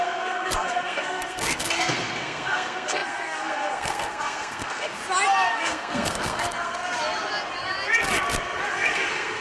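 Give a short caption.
Ice hockey play echoing in a rink: repeated sharp knocks and slams of the puck and sticks against the ice and boards, scattered through, with players and spectators shouting over them.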